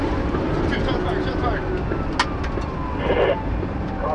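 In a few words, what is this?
police siren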